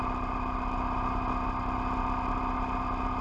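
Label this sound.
motorcycle engine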